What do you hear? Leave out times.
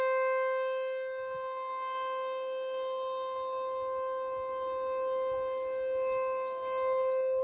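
ASC T-128 outdoor warning siren sounding the steady Alert signal.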